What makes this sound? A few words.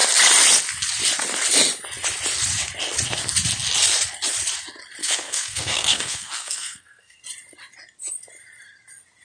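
footsteps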